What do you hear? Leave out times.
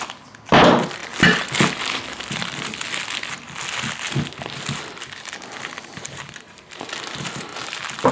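Plastic bags crinkling as they are handled and cut open with scissors, stiff metal parts slid out of them. Several sharp knocks break in.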